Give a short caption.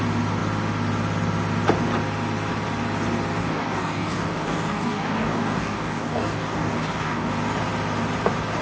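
A 125B tracked excavator's diesel engine running steadily under work while the boom and bucket move.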